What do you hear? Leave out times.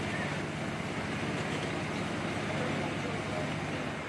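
Heavy diesel engine of a heavy-haul tractor unit running steadily as the oversized transport creeps along.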